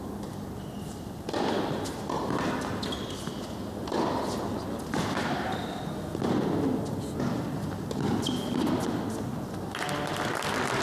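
Tennis ball struck by rackets and bouncing on an indoor hard court during a rally: a string of sharp hits roughly a second apart. The point ends and crowd applause breaks out near the end.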